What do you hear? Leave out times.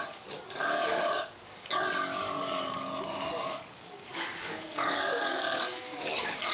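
Farm animals calling over and over: a string of loud, drawn-out calls, some gliding up and down in pitch, with short pauses between them.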